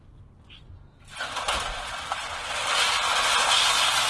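Square-wheeled bicycle rolling along, its rubber-treaded chain tracks running around the steel square wheel frames with a steady scratching, scraping noise. It starts about one and a half seconds in and grows gradually louder.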